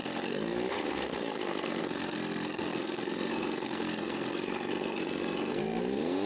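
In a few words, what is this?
leaf blower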